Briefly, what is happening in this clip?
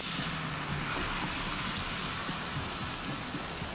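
Steady rush and hiss of water, with an uneven low rumble underneath.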